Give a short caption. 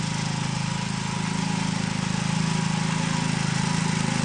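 Sears ST 16 garden tractor's engine running steadily under load while plowing garden soil.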